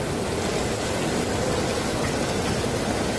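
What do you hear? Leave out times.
Torrential rain falling steadily: a dense, even hiss of a heavy downpour.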